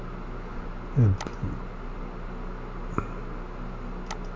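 A few computer mouse clicks, some in quick pairs, as a browser menu is opened to zoom the page, over a steady low electrical hum. A brief vocal murmur comes just before the first clicks.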